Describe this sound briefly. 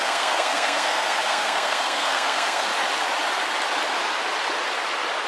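Shallow, fast-flowing woodland stream rushing over rocks: a steady hiss of running water.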